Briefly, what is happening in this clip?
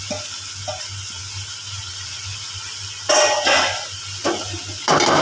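Steel spoon stirring chopped coriander into jackfruit curry in an aluminium pressure cooker, over a faint steady sizzle. A few light taps come first.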